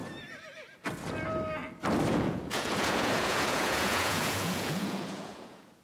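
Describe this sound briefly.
Film soundtrack: shrill, warbling whinny-like calls.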